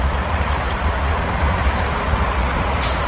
Great Spotted Woodpecker drumming in September!!, Praha-Braník, 147 00 Praha 4, Czechia - Great Spotted Woodpecker drumming in september!
I have never heard a woodpecker drumming in September and indeed had no idea that they did. But here is one amongst the dominant traffic noise of this area. The woodpecker was busy for 2 minutes before this recording. It took that long to set up the recorder.
Praha, Česko, 8 September 2022